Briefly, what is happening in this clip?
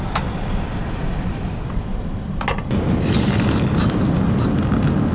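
Portable gas camp stove burning under a saucepan of water.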